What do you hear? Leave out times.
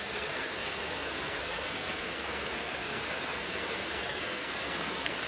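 Heavy, steady downpour: rain falling on leaves and hard surfaces, with water streaming off a roof edge.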